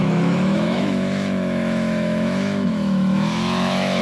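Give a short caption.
A drag car's engine is revved up and held at high rpm at the starting line, its pitch wavering slightly.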